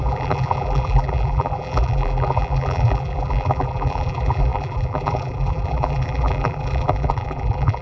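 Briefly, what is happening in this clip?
Steady wind rush and road noise on a handlebar-mounted GoPro Hero 4 riding a bicycle along a concrete path, with a deep low rumble throughout.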